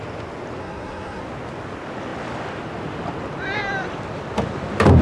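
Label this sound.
door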